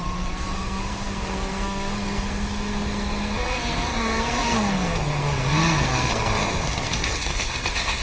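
Distant Zenoah two-stroke gas engine of an RC hydroplane running on a pond, a faint thin whine that holds steady, lifts in pitch about three and a half seconds in, then drops and fades out around six and a half seconds in. A hiss of water spray follows near the end as the boat comes in.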